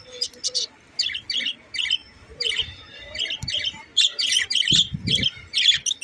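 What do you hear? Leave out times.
A flock of budgerigars chattering.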